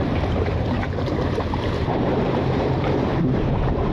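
Wind noise on the microphone over sea waves washing against breakwater boulders, steady throughout, with a faint low hum underneath.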